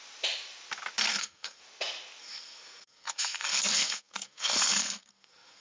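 Shards of broken green wine-bottle glass shaken out of a cloth, clinking and clattering into a plastic bucket in several quick bursts, stopping abruptly about five seconds in.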